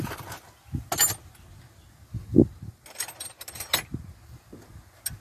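Metal hand tools (spanners and wrenches) clinking and rattling as they are handled and rummaged through in a tool tray, in short scattered clatters, with a few dull knocks in between.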